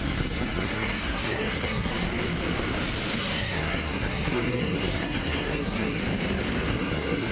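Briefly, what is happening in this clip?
NJ Transit commuter train rolling past close by along the platform, with a steady rumble and clatter of its wheels on the rails.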